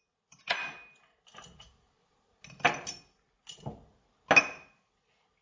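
Large ice balls placed with metal tongs into a cut-crystal highball glass: a series of about six sharp clinks of ice and tongs on glass, several followed by a brief ringing of the glass, the loudest about two and a half and four seconds in.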